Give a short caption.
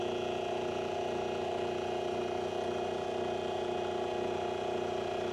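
Mini milling machine running, its motor and spindle giving a steady hum with a constant whine on top, as the cutter takes a light final pass on a small T-slot nut held in the vise.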